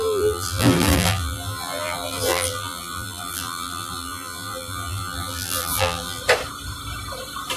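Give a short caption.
Scattered knocks and clatter of a pizza being cut with a large rocker knife on a wooden pizza board and handled.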